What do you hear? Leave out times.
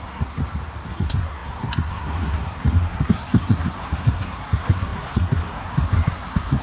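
A grey horse cantering on turf.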